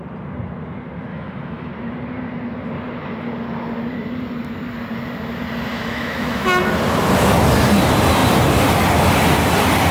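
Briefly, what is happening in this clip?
A train approaching and passing through the station at speed.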